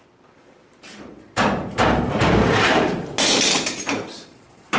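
A run of loud knocks and clatter of things being handled, lasting about three seconds, then one more sharp knock near the end.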